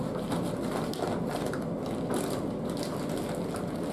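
Cake mixture being stirred by hand and with a wooden spoon in a large plastic mixing bowl: irregular scraping, squishing and knocking strokes.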